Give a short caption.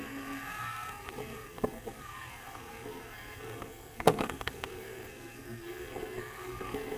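Wind buffeting a camera microphone in flight under a tandem paraglider: a steady rumbling rush with thin whistling tones that hold and waver.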